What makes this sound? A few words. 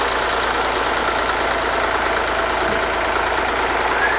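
engine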